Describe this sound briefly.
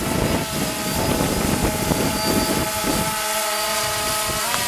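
DJI quadcopter drone hovering overhead, its propellers giving a steady multi-tone buzz.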